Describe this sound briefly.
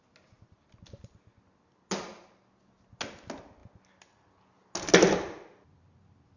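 Spruce root lashing being drawn through holes in the bark and pulled tight around a bark canoe's stem piece.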